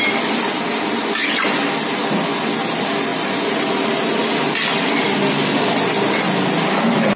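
Cabbage manchurian balls deep-frying in a large kadai of oil, a steady sizzle, with a few sharp clicks as a slotted ladle stirs them against the pan: two close together about one and a half seconds in, one near five seconds. The sound cuts off suddenly near the end.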